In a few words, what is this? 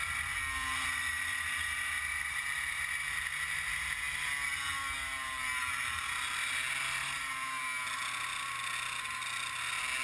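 kart engine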